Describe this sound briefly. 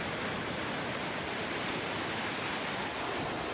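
Blasted limestone collapsing down a quarry face: a loud, steady rushing rumble of sliding and tumbling rock.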